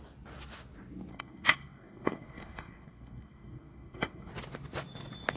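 Handling noise from the recording phone: scattered clicks and light knocks, the sharpest about one and a half seconds in and a quick cluster near the end.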